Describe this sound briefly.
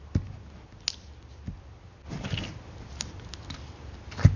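Yellow clay slime and white foamy slime being pressed and poked with the fingers in a jar, giving a scatter of short sticky pops and squishes.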